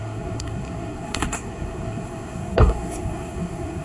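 A plastic soda bottle handled and set down after a drink: a sharp click about a third of the way in, then a louder knock near three seconds.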